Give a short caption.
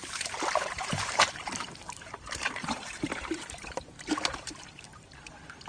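Muddy water dripping, trickling and splashing as hands scoop mud and a plastic bucket is lifted dripping out of a shallow pool.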